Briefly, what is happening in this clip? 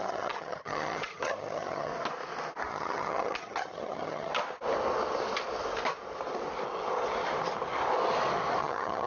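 Skateboard wheels rolling on concrete with a steady rumble, broken by many sharp clacks of the deck popping, landing and sliding into nose-blunt slides on ledges.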